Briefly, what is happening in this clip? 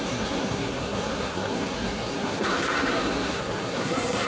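Steady machine noise of a workshop where an industrial welding robot is running its program.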